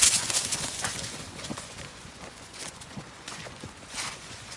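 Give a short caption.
Footsteps and dog paws crunching through dry fallen leaves.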